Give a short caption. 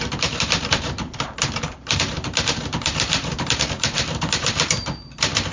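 1953 Smith Corona Skyriter manual typewriter.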